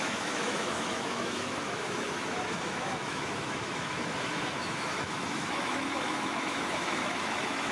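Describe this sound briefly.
Busy street ambience.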